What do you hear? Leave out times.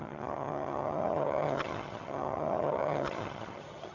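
Skateboard rolling on hard ground, the wheels running with a steady rumble, broken by several sharp clacks of the board popping and landing.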